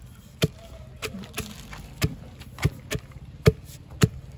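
Wooden pestle pounding oyster nuts in a mortar, crushing the shells: a steady run of dull knocks, about eight strokes, a little under two a second.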